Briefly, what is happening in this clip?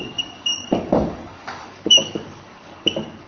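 Marker strokes and taps on a whiteboard as writing goes on.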